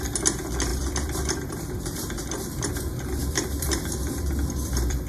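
Small electric motor spinning a colour disc: a low hum with faint, uneven clicking, heard as a film soundtrack played back through a speaker.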